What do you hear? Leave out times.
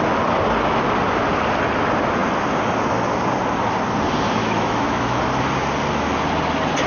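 Steady hiss of road traffic in a residential street.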